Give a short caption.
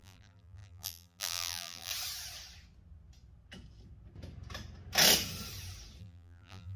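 Short bursts from a cordless impact wrench and sharp metal clanks of tools and parts as a car's front wheel and brake caliper are taken off, over a low steady hum.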